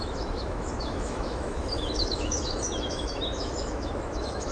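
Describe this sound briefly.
Many small birds chirping and twittering in repeated bursts over a steady low rumble of wind and riding noise from a moving bicycle.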